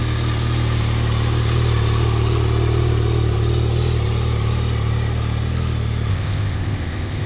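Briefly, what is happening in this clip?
Yamaha Tracer 9 GT's 890 cc inline three-cylinder engine idling steadily.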